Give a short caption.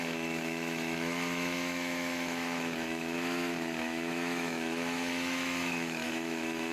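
Gasoline two-stroke engine of a large radio-control Yak 55 aerobatic plane in a prop-hang hover, buzzing steadily.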